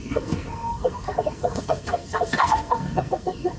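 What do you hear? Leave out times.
Rhode Island Red chickens clucking: short notes in irregular runs.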